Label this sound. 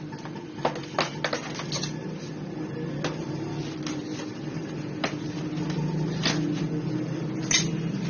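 plastic wrap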